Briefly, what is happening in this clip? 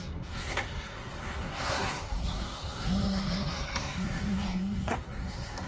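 Radio-controlled race cars running laps on a dirt track, their motors whining in pitches that rise and fall as they accelerate and brake.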